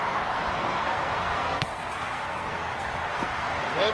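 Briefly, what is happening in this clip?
Steady outdoor background noise, an even hiss.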